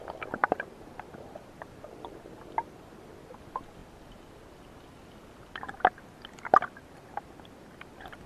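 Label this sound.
speargun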